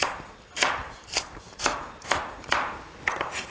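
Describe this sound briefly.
Chef's knife dicing a carrot into small cubes on a cutting board.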